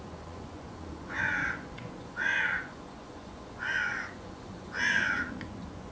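A bird calls four times, each call about half a second long and a second or so apart.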